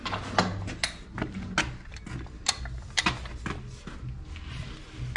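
Irregular sharp metallic clicks and knocks, about a dozen, from a socket wrench being fitted and worked on a tractor engine's oil filter to loosen it.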